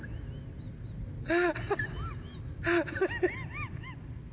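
A young child's voice in two short bursts of whimpering, rising-and-falling cries, about one and a half seconds in and again about three seconds in, over a steady low background hum: a small boy starting to cry after being fooled with fake blood.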